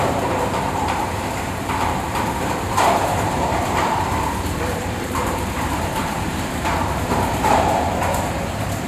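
Plastic raffia cutting machine running, chopping PP raffia strands: a steady low hum with irregular louder surges of noise every second or two as the cut fibres are thrown out.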